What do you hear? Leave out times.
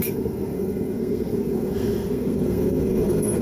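Forge running with a steady low roar.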